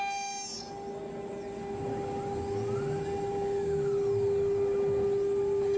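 CNC router spindle running with a steady high-pitched whine while its end mill cuts grooves into a plastic (PVC/ABS) vacuum-table plate. From about half a second in until near the end a hissing cutting noise joins it, with tones that slowly rise and fall in pitch.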